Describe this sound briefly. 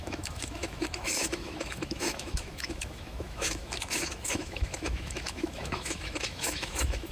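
Close eating sounds: wet chewing and slurping of boiled cabbage and long leafy greens.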